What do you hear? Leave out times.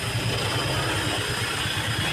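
A motor running steadily with a rapid low throb.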